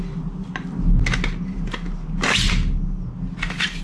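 Handling noise from a toy sword and its scabbard: a few light clicks and knocks, with one louder, longer noise about halfway through.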